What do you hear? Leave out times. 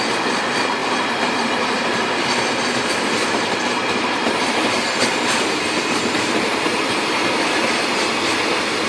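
A freight train of tank wagons rolling past: a steady rumble of steel wheels on the rails, with scattered clicks as the wheels cross rail joints.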